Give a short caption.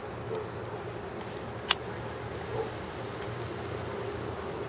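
Crickets chirping.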